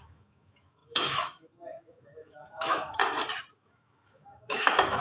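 Spatula scraping and stirring thick rendang in a stainless steel frying pan: three short scrapes of metal on the pan, about a second and a half apart.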